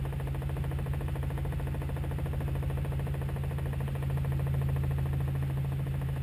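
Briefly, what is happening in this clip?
Robinson R44 helicopter in flight: a steady low drone of the engine and rotors, heard from inside the cabin, swelling and easing slightly.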